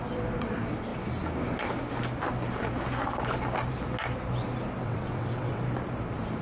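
A few light metallic clinks and taps as a knife blade and a piece of aluminium tubing are handled and set in place on a wooden stump, with one sharper clink about four seconds in.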